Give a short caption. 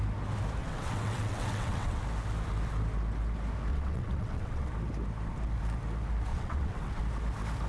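Wind buffeting the microphone in a deep, steady rumble, over the rush of choppy water and waves alongside a sailing yacht.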